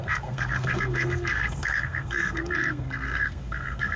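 Ducks calling close by: a rapid series of short quacks, thickest in the middle and thinning out near the end.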